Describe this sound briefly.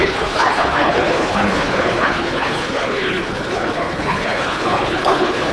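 Indistinct background chatter of many people in a large, echoing hall, with a few faint clicks.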